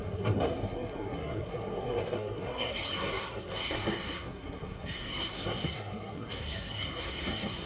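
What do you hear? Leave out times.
Electric train running along the line, with steel wheels squealing on the rails and occasional clicks from rail joints.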